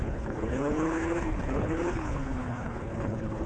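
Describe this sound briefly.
Twin-cylinder two-stroke engine from a 1979 Arctic Cat El Tigre 5000 snowmobile, driving a go-kart under way.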